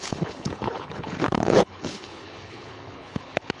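Phone microphone rubbing and bumping against clothing and hands as the phone is handled. The scraping, crackling noise is loudest a little under two seconds in and cuts off suddenly. A few sharp clicks follow near the end.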